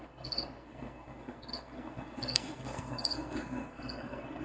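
Cricket chirping: short high chirps repeating about once a second. A single sharp click sounds about halfway through.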